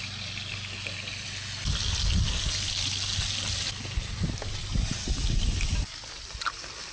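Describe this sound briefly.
Small waves washing over a pebble shore, a steady watery hiss.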